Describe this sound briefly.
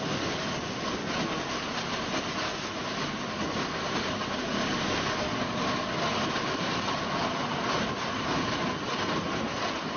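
Steam train running along the track, heard from an open coach window: the steady noise of the coaches' wheels on the rails, with a thin, high wheel squeal on the curve.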